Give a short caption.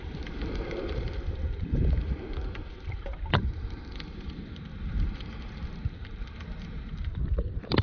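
Water moving around an action camera held underwater: a low, muffled rumble and gurgling, broken by a few sharp clicks and splashes.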